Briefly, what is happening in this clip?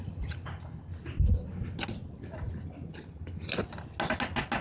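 Small plastic and metal parts of an iPod-style MP3 player clicking and snapping as the player is taken apart by hand, with a small metal tool tapping and scraping on the case and circuit board.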